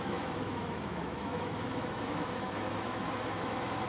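The four-cylinder engine of a 1922 Ford Model T fire truck running steadily at low speed.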